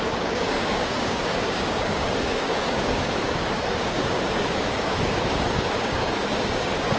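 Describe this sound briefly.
Steady rush of a glacial mountain river, the Kedar Ganga, running through the valley below.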